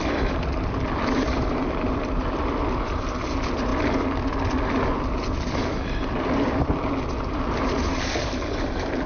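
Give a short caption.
Mountain bike rolling fast down a leaf-covered dirt singletrack: a continuous rumble of knobby tyres on dirt and leaves, with frequent small knocks and rattles from the bike over bumps.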